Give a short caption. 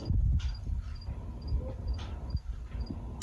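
Outdoor ambience: an uneven low rumble of wind on the microphone.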